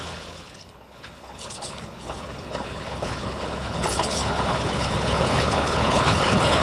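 Caterpillar crawler bulldozer running, its tracks clattering as it drags its ripper shanks through the dirt. The sound dips about half a second in, grows steadily louder, then cuts off suddenly just before the end.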